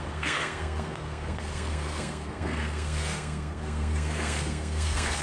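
A motorboat's engine runs at a steady low hum while the hull moves through calm water. Water rushes and splashes along the hull in surges about once a second, and wind buffets the microphone.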